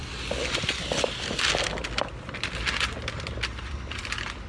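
Masking paper and tape being peeled off a painted surfboard, crinkling and tearing with sharp crackles, loudest about halfway through.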